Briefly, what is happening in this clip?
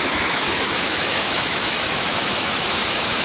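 Water pouring down a stepped stone waterfall.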